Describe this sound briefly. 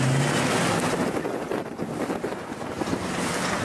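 Ford Raptor pickup driving hard off-road, heard from inside the cab.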